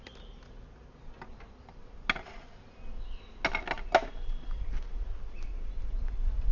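Wooden Warré hive boxes knocking and clunking as they are lifted off the stack: a sharp knock a little over two seconds in and a cluster of several around four seconds. Bees buzz faintly around the open hive, and a low rumble builds through the second half.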